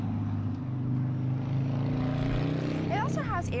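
A steady low engine hum that rises slightly in pitch around the middle, with speech starting near the end.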